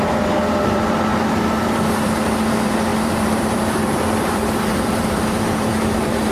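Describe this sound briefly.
Doosan S500 crawler excavator's diesel engine running steadily while the shovel-front arm and bucket are worked hydraulically.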